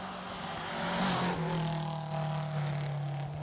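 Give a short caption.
Rally car driving past at speed.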